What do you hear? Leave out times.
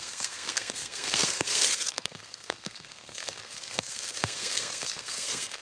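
Rain pattering on a tarp shelter overhead, with single drops ticking sharply on the fabric.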